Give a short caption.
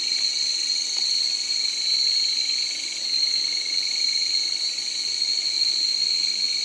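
Crickets trilling steadily in a night insect chorus, a continuous high-pitched ringing.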